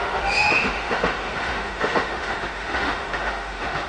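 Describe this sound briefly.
Diesel railcar train passing.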